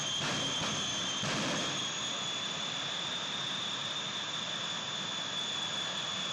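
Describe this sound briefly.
Jet truck's jet engine running loud at the drag strip start line.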